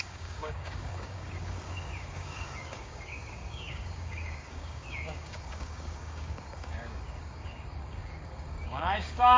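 Soft hoof steps of a Gypsy mare walking on loose arena dirt, faint over a steady low outdoor hum.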